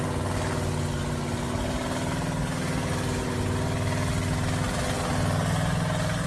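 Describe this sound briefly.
Lifted Toyota pickup's engine running hard and revving as the truck drives through a mud hole, its pitch rising and falling. Mud and water are churned up by the big tires.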